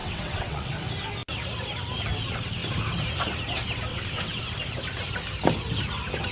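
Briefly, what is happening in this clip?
Chickens clucking over a steady outdoor background.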